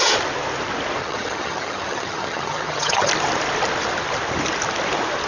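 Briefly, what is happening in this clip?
Fast, shallow trout stream running over rocks: a steady rush of flowing water.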